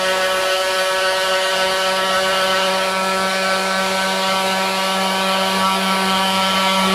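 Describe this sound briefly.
Electric sander fitted with 60-grit paper running steadily while it is passed slowly over a rough board, a steady motor whine with sanding hiss.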